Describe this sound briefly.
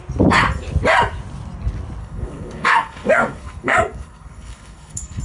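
Small dogs barking while they play: sharp yappy barks in quick groups.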